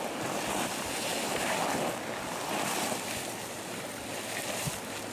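Steady wind hiss on the microphone, with a few faint soft ticks.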